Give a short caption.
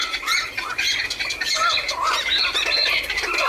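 Heron chick in its nest giving rapid, repeated short squawking chirps.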